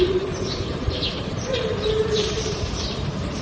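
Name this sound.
bird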